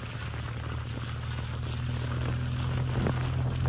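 Vehicle engine running with a steady low hum as it climbs a rough dirt mountain road, with scattered knocks and rattles from the tyres and suspension over the bumps.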